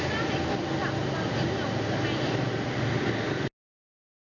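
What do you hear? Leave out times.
A woman talking over a steady rumble of road traffic.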